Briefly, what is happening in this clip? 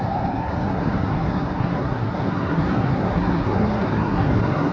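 Engine of a loader machine running steadily while its boom lifts a strapped cupola base.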